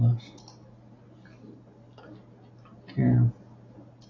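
A few faint, scattered clicks from a computer keyboard and mouse.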